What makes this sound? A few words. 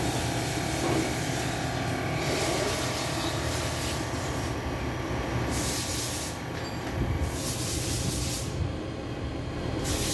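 lathe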